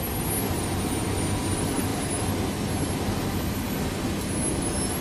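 Eicher truck's diesel engine running steadily as the truck drives slowly over a dirt track, heard from inside the cab as an even, low rumble with no changes in pitch.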